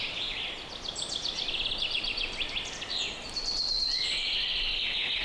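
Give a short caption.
Songbirds singing, a continuous chorus of overlapping phrases made of quick high trills and notes.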